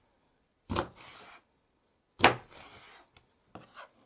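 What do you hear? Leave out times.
Cleaver chopping a whole zander into steaks on a wooden cutting board.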